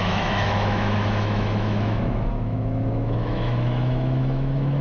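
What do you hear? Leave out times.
Hyundai Veloster N's engine, heard from inside the car, pulling through the revs on a winding climb.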